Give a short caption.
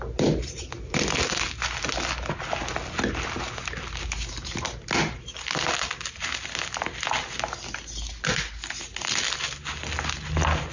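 Soft dyed gym chalk blocks crushed and crumbled by hand into a bowl of chalk crumbs and powder: a run of crunches and crackles with a few sharper snaps.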